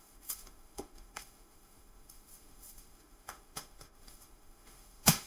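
Hands handling trading cards and their packaging: scattered light clicks and rustles, with one sharp click about five seconds in.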